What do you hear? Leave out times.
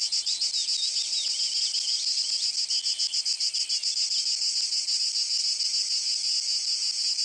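Loud, steady chorus of insects: a dense high buzz made of rapid pulses.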